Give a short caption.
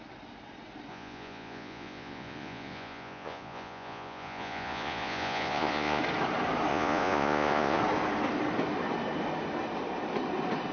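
Locomotive-hauled passenger train running into the platform.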